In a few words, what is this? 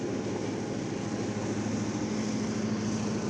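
freight train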